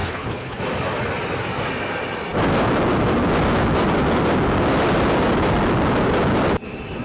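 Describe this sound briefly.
Express train running at speed, heard at an open coach door: a steady rush and rumble of wheels while another train passes on the next track.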